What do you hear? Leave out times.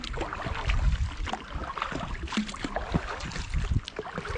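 Kayak paddling: the paddle blades dipping and splashing, with water dripping off them in irregular small splashes.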